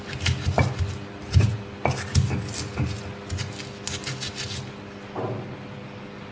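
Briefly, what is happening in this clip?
Pestle knocking and grinding in a stone mortar, crushing shallots, garlic and kencur with irregular knocks and scrapes.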